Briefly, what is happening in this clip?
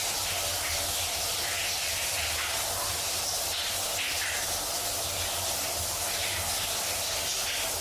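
Handheld shower head running: a steady hiss of water spray, with irregular splashes spattering through it.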